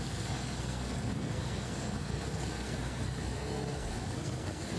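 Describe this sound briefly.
Motorcycle tricycle's engine running steadily while driving through shallow floodwater, under a constant rushing noise.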